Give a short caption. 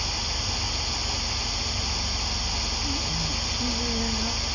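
Steady static hiss from a spirit-box (ghost box) app.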